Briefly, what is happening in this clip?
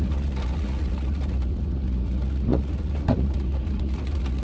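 Inside a car in heavy rain: a steady low rumble of the car, with scattered single taps of raindrops striking the windscreen and roof.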